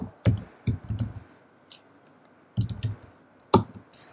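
Keystrokes on a computer keyboard typing a command: a run of clicks in the first second and a half, another run about three seconds in, and a single click near the end.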